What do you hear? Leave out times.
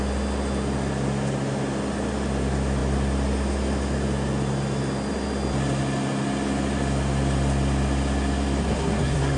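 Cabin drone of a P-3 Orion's four Allison T56 turboprop engines and propellers in flight, a steady hum with a slow, regular throb as the propellers beat against each other.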